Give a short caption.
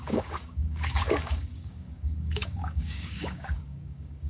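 A hooked pacu splashing and thrashing at the surface as it is pulled in on a bamboo pole, in irregular bursts.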